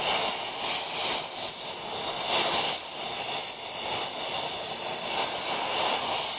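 Gas cutting torch flame hissing steadily as it preheats a spot on a steel flywheel ring gear toward orange heat, before the cut is started.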